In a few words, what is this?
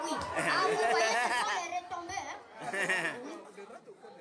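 crowd chatter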